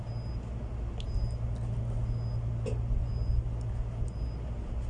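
Steady low hum of room noise with a few faint, short clicks from fingers tapping and clicking a laptop touchpad.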